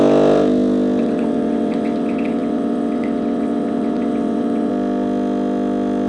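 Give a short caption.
Sage Barista Express espresso machine's vibratory pump running through a shot.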